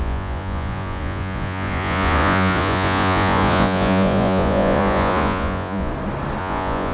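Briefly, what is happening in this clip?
Scania fire engine's diesel engine running as the appliance drives slowly and reverses towards its bay, its sound swelling and easing several times.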